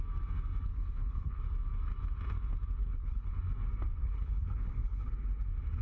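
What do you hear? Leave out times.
Cobra-style roadster's engine running with a steady low rumble, heard from the open cockpit.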